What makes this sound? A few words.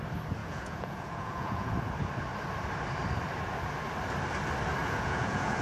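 train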